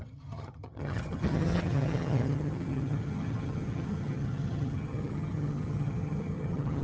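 1958 Elgin 12 hp two-stroke outboard motor opened up from idle about half a second in, its pitch climbing quickly, then running steady at high speed under way.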